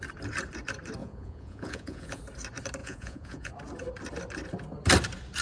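Small plastic clicks and rattles as a wiring-harness connector is worked loose from a steering wheel's plastic button-switch frame, with one sharper snap about four and a half seconds in.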